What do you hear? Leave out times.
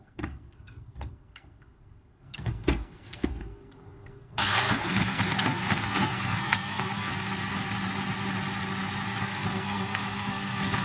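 A few light knocks.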